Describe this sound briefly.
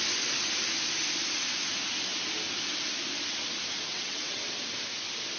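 N gauge model train running along the track, a steady hissing whir of motor and wheels.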